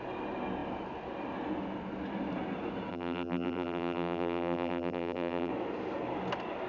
Soundscapes > Indoors
Car Ride 2
Old recording, made probably with phone, during one of many 2015's car rides. This ride took place on a rainy evening and started at a railroad crossing.
car, engine, railroad, rain, ride, train